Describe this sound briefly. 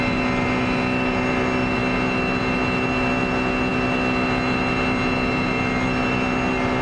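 BMW Z4 GT3's V8 racing engine under power, heard from inside the cockpit.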